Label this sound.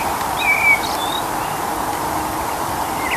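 bird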